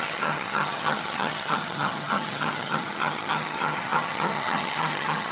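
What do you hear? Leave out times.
GER Class Y14 0-6-0 steam locomotive working a train away from a standstill.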